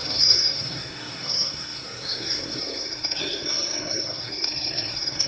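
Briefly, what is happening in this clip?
Local passenger train's coaches squealing under braking as they roll slowly into the station to stop.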